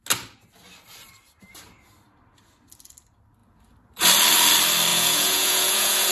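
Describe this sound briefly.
Cordless jigsaw cutting a thin wooden board, running in four separate stretches.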